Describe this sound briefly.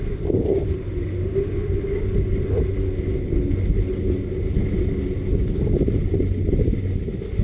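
Skis sliding and scraping over packed snow, with wind rushing over a helmet camera's microphone.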